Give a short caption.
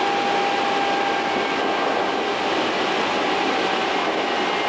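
Hankyu Kyo-train electric train running, heard from on board at the front.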